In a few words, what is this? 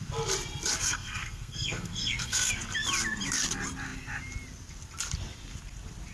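vegetable cutting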